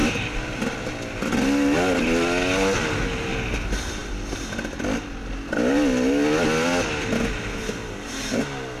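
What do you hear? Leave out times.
Dirt bike engine revving up and easing off again and again as the throttle is worked along a woods trail, with a steady rush of noise underneath.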